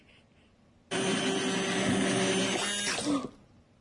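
Electric immersion hand blender running in a pot of melted, chunky deer tallow, emulsifying it. It starts about a second in, runs at a steady pitch for about two seconds, then cuts off.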